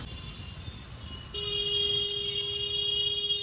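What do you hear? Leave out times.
Dense city traffic with a steady low rumble of engines and road noise.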